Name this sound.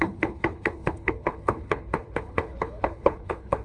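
knife chopping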